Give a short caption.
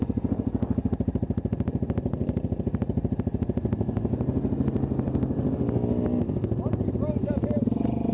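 ATV engines at low speed with a rapid, even firing beat.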